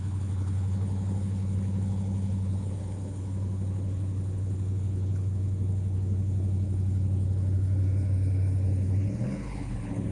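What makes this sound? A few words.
car exhaust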